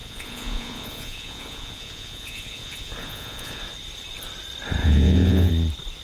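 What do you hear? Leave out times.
Night insects, crickets, trilling steadily in a high, even band.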